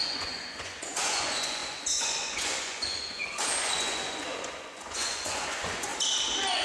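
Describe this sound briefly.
Badminton play in a large sports hall.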